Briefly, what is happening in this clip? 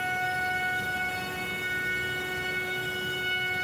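Masterwood Project 300 V2 CNC router running, giving a steady high-pitched whine with several overtones over a machine noise.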